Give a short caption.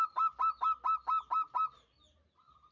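Zebra doves (perkutut) cooing: phrases of rapid staccato notes.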